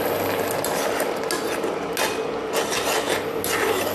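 Steel spoon stirring grated radish simmering in milk in a metal pan, scraping across the pan's bottom with several sharp clinks against its sides.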